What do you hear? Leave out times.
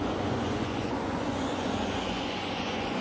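Several go-kart engines running hard as the karts lap an indoor track inside an enclosed concrete hall. The dense, steady engine noise swells and fades as karts pass.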